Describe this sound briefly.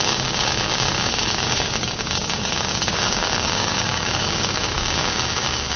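Electric arc welding sizzling and crackling in a steady hiss.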